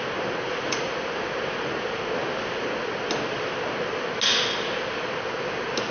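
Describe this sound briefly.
Relay contacts clicking as a thermostat cycles the relay on and off to switch a light bulb.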